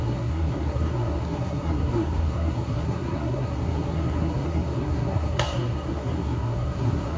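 Floor-standing air conditioner running with a steady low hum and a few constant tones. A single sharp click comes about five and a half seconds in.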